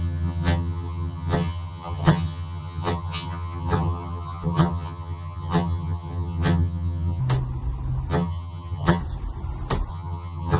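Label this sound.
clock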